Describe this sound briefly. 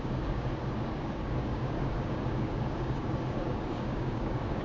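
Steady road noise of a car driving on a freeway, heard from inside the cabin.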